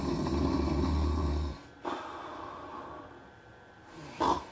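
A man snoring loudly. A long, rough snore is followed by a quieter breath out, then a short, sharp snort near the end as the next snore begins.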